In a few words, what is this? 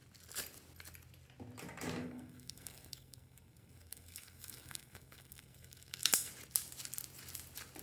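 slime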